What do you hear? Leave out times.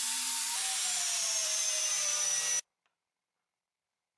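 Angle grinder with a wire brush scouring rust from a steel drawknife blade: a steady high whine over a scratchy hiss.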